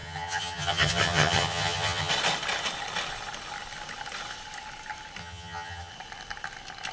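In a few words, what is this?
coffee machine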